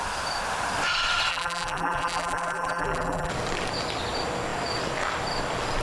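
Outdoor night ambience: a steady noisy rumble with a faint high chirp repeating about twice a second, and a short hiss near the end.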